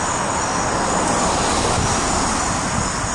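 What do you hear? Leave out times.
Crickets chirring steadily in the night, a continuous high trill over a low background rumble that slowly fades.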